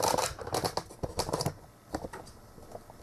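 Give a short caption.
Amiga A500's internal 3.5-inch floppy drive clicking in bursts of rapid head-stepping at power-on and while it waits for a disk.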